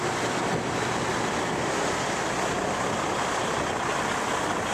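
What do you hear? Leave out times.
Diesel engines of a mobile crane and a semi truck running steadily as a steady machinery hum.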